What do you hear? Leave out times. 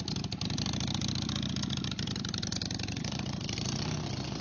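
Motorcycle engine idling steadily and loud, with slight swells in speed.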